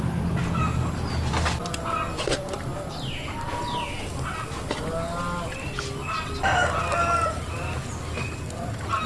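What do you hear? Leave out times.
Chickens calling in short, repeated calls throughout.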